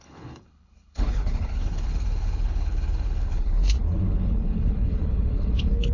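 Robinson R44 Raven II helicopter's six-cylinder Lycoming piston engine starting: a few quiet switch clicks, then the engine catches abruptly about a second in and runs loud and steady, with a steady whine coming in near the end.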